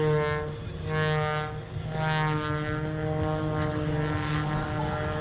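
Aerobatic biplane's propeller engine running hard through a dive, its pitch swelling and falling about once a second.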